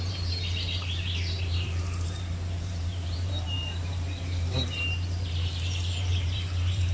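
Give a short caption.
Small birds chirping and trilling in short, scattered calls over a steady low hum.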